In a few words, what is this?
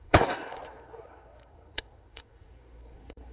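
revolver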